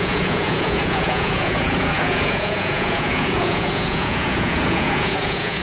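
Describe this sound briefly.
Go-kart engine running steadily, an even motor drone with no sharp revving.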